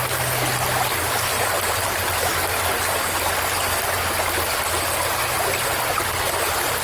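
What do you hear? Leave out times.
River water running over a shallow cobble riffle: a steady rushing and trickling. Beneath it is a low rumble that swells and fades.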